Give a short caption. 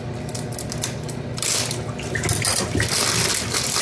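Plastic flower-wrapping sleeve crinkling and rustling in bursts as a bouquet is handled, over a steady low hum.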